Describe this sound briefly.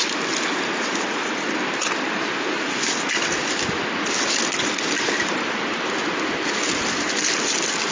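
Dry sticks clicking and snapping as they are laid down and handled, and a small fire of dry tinder and twigs crackling and hissing as it catches.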